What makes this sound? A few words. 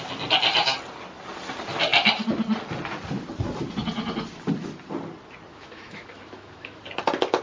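goat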